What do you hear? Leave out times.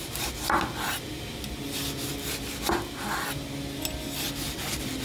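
A kitchen knife chopping on a wooden cutting board.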